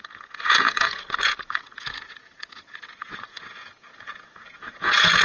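Handling noise from a small camera hung on a fishing line with a sinker rig: scraping and rubbing with several sharp clicks about half a second in, then a second of rushing noise near the end.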